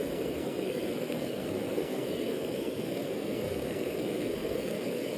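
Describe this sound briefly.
Loud, steady rush of flood-swollen river rapids churning around a kayak.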